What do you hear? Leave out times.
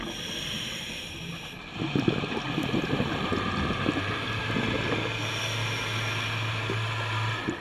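Scuba diver breathing through a regulator, heard underwater.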